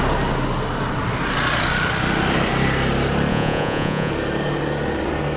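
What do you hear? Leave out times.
Street traffic with a car's engine running close by.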